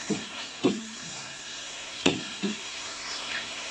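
Chicken and green chillies frying in oil in a steel pan, a faint steady sizzle, with about four short knocks of a wooden spoon stirring against the pan, the loudest a little past the middle.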